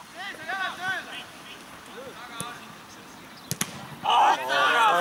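A football struck hard once about three and a half seconds in, a sharp double thump. Men's voices talk at the start, and loud shouting breaks out just after the strike.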